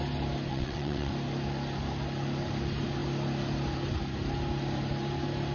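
A small boat's motor running at a steady speed: an even, continuous low hum.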